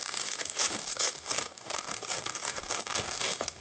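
Thin plastic snack wrapper crinkling and crackling as it is handled and torn open, a quick irregular run of small crackles.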